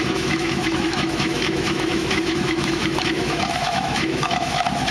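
Fast, even drumming played live to accompany a Polynesian fire-knife dance, with a steady held tone underneath that steps up in pitch about three and a half seconds in.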